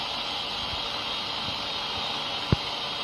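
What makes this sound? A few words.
room hum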